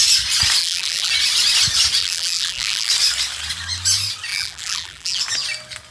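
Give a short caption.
A flock of parakeets chattering and squawking continuously in a tree.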